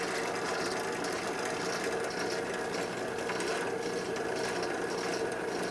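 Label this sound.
drill press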